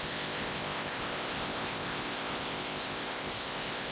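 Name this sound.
spray gun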